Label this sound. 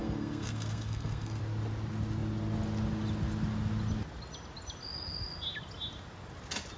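engine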